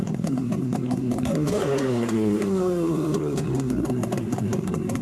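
Freshly rebuilt Buran snowmobile two-stroke twin running on its second break-in start. It runs steadily, is revved once about one and a half seconds in with the pitch sliding slowly back down, and is shut off just before the end.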